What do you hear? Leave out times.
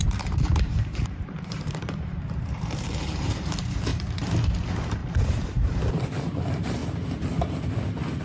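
Kitchen utensils scraping and rubbing, with scattered sharp knocks and clicks throughout.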